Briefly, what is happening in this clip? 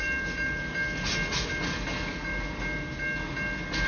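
Container wagons of a long intermodal freight train rolling past: a steady low rumble of wheels on rail, with irregular clacks as wheels cross joints and a steady high whine from the passing wagons.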